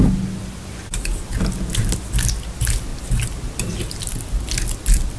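Close-miked chewing of rice, shrimp and scallops in a creamy sauce, with many short mouth clicks and smacks a few times a second.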